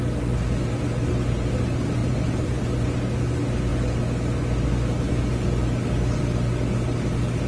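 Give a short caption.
Aquarium equipment running with a steady low electrical hum and an uneven rumble beneath it.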